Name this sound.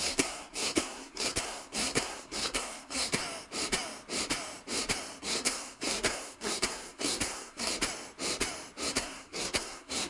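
breathing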